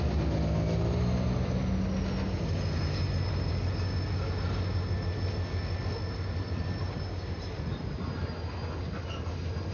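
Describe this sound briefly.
Freight train passing.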